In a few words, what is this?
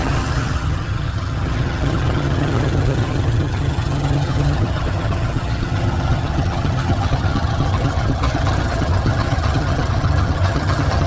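forklift engine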